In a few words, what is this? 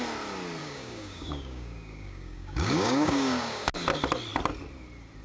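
car engine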